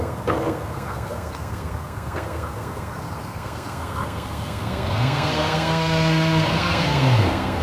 Neckar, Poppenweiler, Deutschland - Sounds of springtime
Sounds of springtime
Baden-Württemberg, Deutschland